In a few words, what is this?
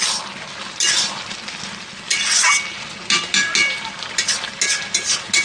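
spatula stirring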